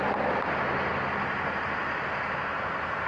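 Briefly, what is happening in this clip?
Engines of heavy rail equipment running steadily with a whining note.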